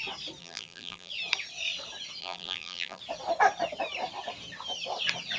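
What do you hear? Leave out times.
Free-range village chickens clucking, with a few louder calls scattered through, over a dense high-pitched chirping.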